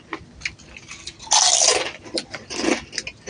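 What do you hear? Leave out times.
Crunchy Doritos tortilla chips being bitten and chewed.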